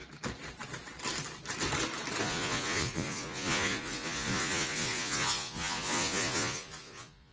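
A cereal box being opened, its inner plastic bag crinkling and rustling in a dense run of small crackles that stops about seven and a half seconds in.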